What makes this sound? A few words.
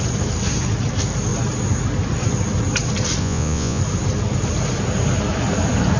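background rumble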